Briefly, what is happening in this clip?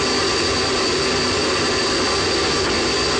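Space Shuttle solid rocket booster burning at full thrust during ascent, heard through a camera mounted on the booster itself: a loud, steady, dense rush of noise with a steady high tone running through it.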